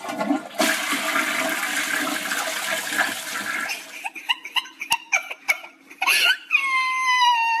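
Toilet flushing: a rush of water for about four seconds, then uneven gurgling with a few sharp clicks as it drains. A high wavering tone comes in near the end.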